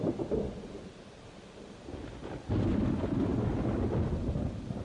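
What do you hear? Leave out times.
Thunderstorm.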